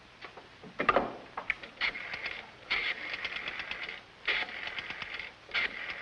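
Telephone handset lifted with a clatter, then a rotary dial turned and let go four times, each return a fast, even run of clicks. Near the end a telephone starts ringing.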